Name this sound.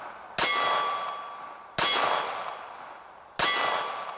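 gunshots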